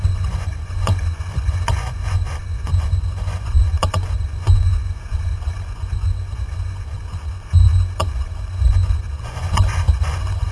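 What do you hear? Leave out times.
Wind buffeting a boom-mounted camera on a windsurfer under sail, a steady low rumble, with irregular sharp knocks and splashes as the board hits the chop.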